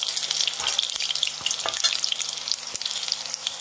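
Banana-flower fritters frying in hot oil in a wok: a steady crackling sizzle, with a few sharp clicks of a metal spatula against the pan as they are turned.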